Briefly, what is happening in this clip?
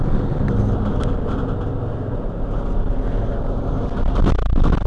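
Mercedes-Benz Citaro G C2 articulated city bus idling at a standstill, its rear-mounted engine giving a steady low hum.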